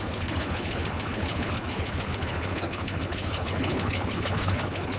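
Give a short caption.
Single-cylinder two-stroke hot-bulb semi-diesel tractor engine running on the road with a fast, even chug, heard close up from the tractor itself.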